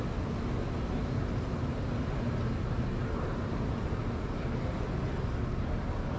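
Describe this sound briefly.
Steady background din of a large exhibition hall: indistinct crowd chatter over a continuous low rumble.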